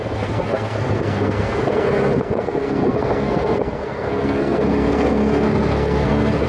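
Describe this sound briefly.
Tuk-tuk engine running, heard from the open passenger cab over road and wind noise.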